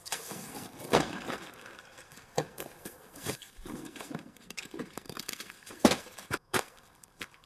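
Apples being dumped on the ground and stamped on in rubber boots: irregular thuds and wet, squashing crunches, the loudest about six seconds in.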